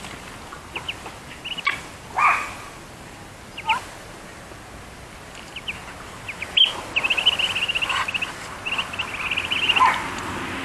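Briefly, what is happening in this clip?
Two-week-old Muscovy ducklings peeping, short high-pitched calls coming on and off, with a few sharp clicks between them.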